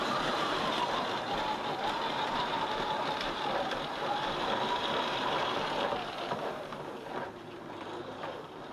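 Auto-retracting hose reel of a wall-mounted electric pressure washer winding in its 100-foot hose: a steady mechanical whir that dies away about six and a half seconds in, with a sharp click near the end.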